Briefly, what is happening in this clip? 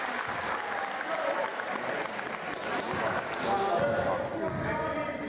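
Basketball game in a gym.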